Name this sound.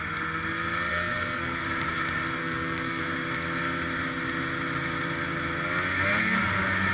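snowmobile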